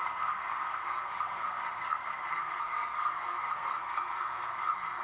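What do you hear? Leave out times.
Sound decoder in an HO-scale Conrail GE B36-7 model locomotive playing a steady diesel engine sound through its small onboard speaker while the model runs slowly. The sound is thin, with little deep bass.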